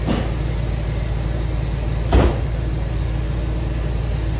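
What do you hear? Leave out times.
GMC plow truck engine idling steadily.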